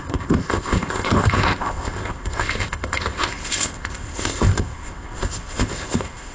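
Car-radio wiring harness and plastic plug connectors being handled and fed through the dashboard's radio opening: an irregular string of clicks, knocks and scrapes of plastic and wire against the dash.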